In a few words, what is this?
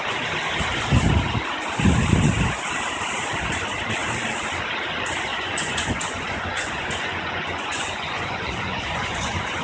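thunderstorm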